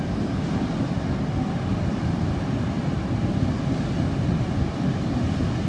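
Wind buffeting the microphone: a steady, low, fluctuating rumble.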